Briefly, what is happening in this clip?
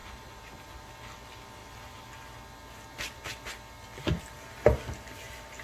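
Kitchen handling sounds: a handful of scattered knocks and clicks.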